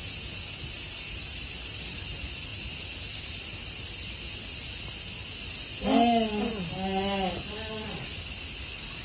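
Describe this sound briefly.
Steady, high-pitched chorus of insects.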